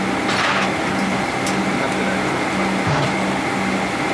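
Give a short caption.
Steady ventilation noise inside a Boeing 767-300 cabin.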